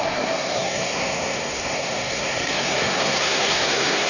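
Corn tortilla strips frying in shallow hot oil: a steady sizzling hiss of oil bubbling hard around a freshly added batch, swelling a little near the end as the strips are stirred.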